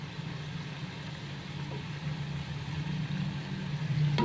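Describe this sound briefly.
Chicken and ground spices frying in a steel pot: a faint sizzle over a steady low hum.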